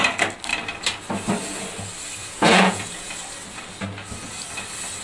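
An aluminium pan knocks and clinks as it is set down on a gas stove, with one short, loud rush about halfway through. Then a wooden spatula scrapes quietly through thin batter in the pan.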